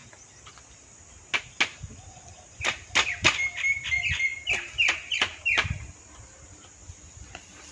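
Machete strikes on bamboo: two sharp chops, then a quicker run of about ten chops, some with a brief ring, ending about three-quarters of the way through.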